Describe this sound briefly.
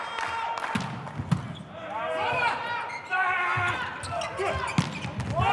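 Live volleyball rally sound in a large, nearly empty hall: repeated sharp hits of the ball off hands and floor, mixed with players' shouts echoing around the arena.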